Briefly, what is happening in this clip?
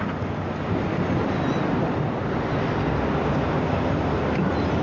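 Steady wind rushing over the microphone, with the low, even drone of the passing bulk carrier Algoma Innovator's engines underneath.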